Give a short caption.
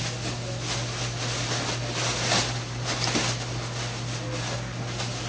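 Thin plastic bag crinkling and rustling as it is handled and knotted shut, with a few sharper crackles, over a steady low hum.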